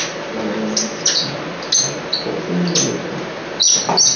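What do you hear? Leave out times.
Felt-tip marker squeaking on a whiteboard while writing: many short, high-pitched squeaks at an irregular pace, one for each stroke of the letters.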